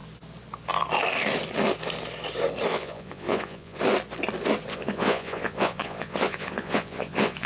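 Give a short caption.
Close-miked eating sounds: chewing of meat sauce spaghetti with many sharp, wet mouth clicks, broken by three louder, noisier spells.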